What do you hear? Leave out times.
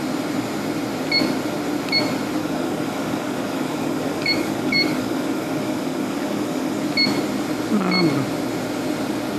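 Touch-panel key beeps on a Screen PT-R8100 platesetter, a short two-pitched beep at each button press, over the machine's steady hum.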